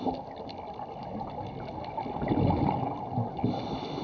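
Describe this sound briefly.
Scuba diver breathing through a regulator underwater.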